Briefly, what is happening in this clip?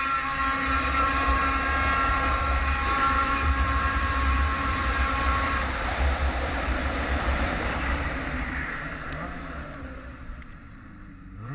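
Snowmobile engine launching flat out down a drag strip.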